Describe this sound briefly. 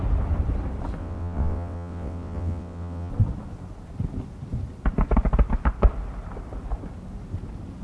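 Distant aerial firework shells bursting.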